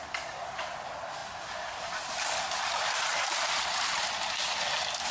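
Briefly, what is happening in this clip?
Outdoor ambience.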